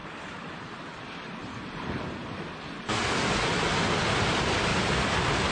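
Sea waves washing on a pebble shore, mixed with wind. The noise is steady, then jumps abruptly louder a little past halfway.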